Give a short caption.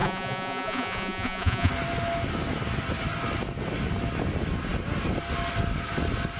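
SKR-2 twin-blade edge trimming saw, its two 450 mm circular blades driven by electric motors, running and cutting the edges off boards fed through it: a steady motor whine over a continuous rumbling sawing noise.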